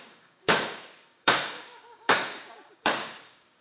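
A bat striking the sheet-metal body of an old pickup truck over and over: about six hard blows, each a little under a second apart, each ringing out briefly before the next.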